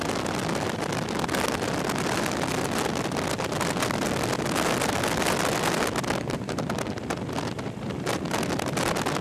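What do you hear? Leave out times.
Wind rushing over the microphone of a moving motorcycle, with the motorcycle's engine running underneath.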